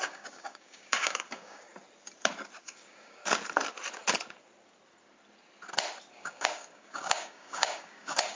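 Kitchen knife slicing through raw courgette onto a cutting board: a run of crisp cuts at about two a second, with a short pause about halfway through.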